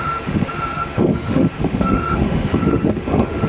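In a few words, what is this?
backup alarm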